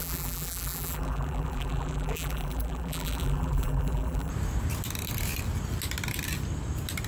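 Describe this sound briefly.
Aerosol spray paint can spraying.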